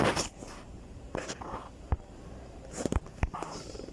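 Scattered sharp clicks, about seven, with soft rustling between them: fingers tapping and handling a smartphone while it is being used.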